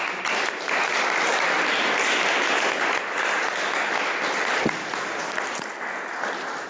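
Audience applauding at the close of a talk: it starts suddenly, holds steady for several seconds, then gradually dies down.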